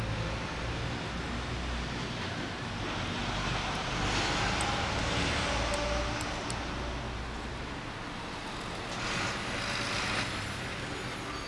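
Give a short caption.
Steady low background rumble and hiss, like road traffic noise.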